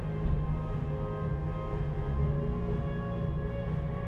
Sounds from a girls' dance lesson, recorded from the first floor, across the street.